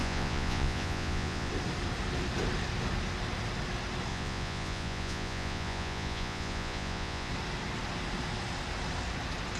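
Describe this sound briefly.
Steady rumble of vehicle engines and road traffic, with a faint steady hum underneath.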